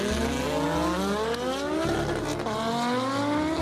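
Drag cars launching off the start line under full throttle. The engine pitch climbs steadily, drops at a gear change about two and a half seconds in, then climbs again.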